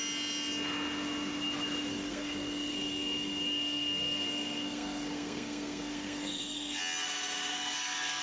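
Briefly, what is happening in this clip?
Spindle of a Promax Falcon CNC aluminium-profile machining centre running with a steady whine while its disc cutter mills a 45-degree notch into an aluminium profile.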